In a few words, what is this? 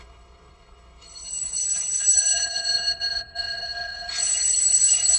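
bell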